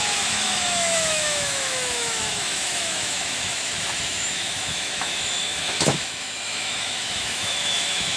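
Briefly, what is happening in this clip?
DeWalt compact router running at full speed while trimming the edge of a plywood frame, its whine dipping slightly a few times as it cuts.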